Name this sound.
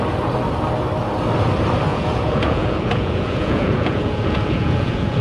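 wind noise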